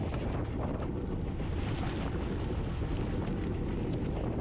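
Wind buffeting the microphone aboard a fishing boat at sea, a steady loud rumble, with a brief rush of hiss about one and a half seconds in.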